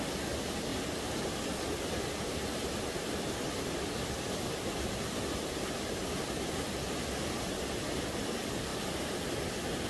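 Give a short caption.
Small waterfall cascading over boulders into a rocky pool: a loud, steady rush of water with no breaks.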